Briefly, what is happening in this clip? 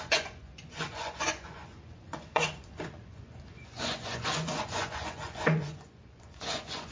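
Kitchen knife slicing raw pig lung on a wooden cutting board: the blade draws through the spongy lung and strikes the board, stroke after stroke at an uneven pace.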